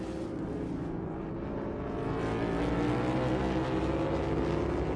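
NASCAR Cup Series stock cars' V8 engines running at racing speed on a road course, heard as a steady engine drone that grows louder and slightly higher about halfway through.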